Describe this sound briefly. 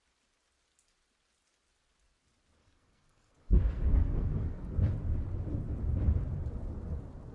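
Thunder during light rain: faint scattered raindrop ticks.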